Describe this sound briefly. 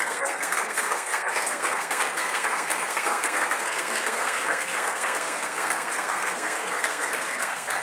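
A crowd applauding.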